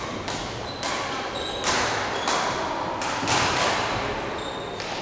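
Badminton rackets hitting a shuttlecock: sharp, irregular hits about two a second, echoing in a large sports hall, with brief squeaks of court shoes on the floor.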